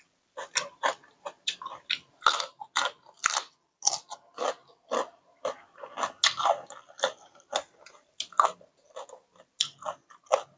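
Close-miked chewing and crunching of a mouthful of papaya salad and raw vegetables, with wet mouth noises: a dense run of crunches that thins out near the end.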